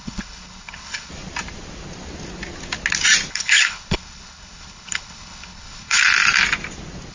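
Small metallic clicks and rattles from a die-cast Ford Mustang GT model car being handled, its opening door moving on its hinge. A few light clicks come about three seconds in, and a louder short rattle about six seconds in.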